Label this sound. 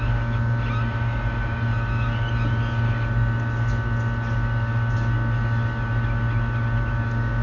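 electrical hum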